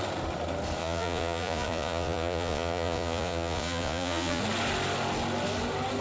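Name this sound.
drag car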